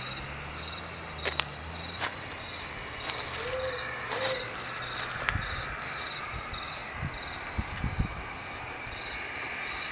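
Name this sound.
owl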